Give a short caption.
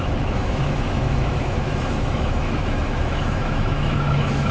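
Ride noise inside a bus on the move: a steady low engine rumble and road noise.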